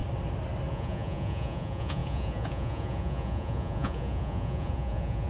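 Steady low rumble of a passenger train car running along the track, heard from inside the car, with a few sharp clicks scattered through.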